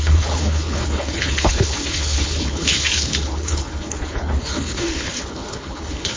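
Water from a garden hose spraying and splashing over a horse's coat as it is washed down.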